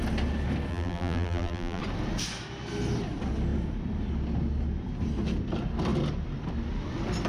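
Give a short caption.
Peterbilt 520 garbage truck's engine running with a steady low rumble while its McNeilus AutoReach automated arm lifts and empties a trash cart, with several sharp clunks and bangs from the cart and arm.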